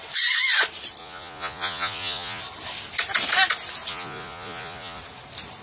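A pet parrot gives one loud, harsh screech, about half a second long, shortly after the start. Scattered soft clicks and rustles from the bird follow.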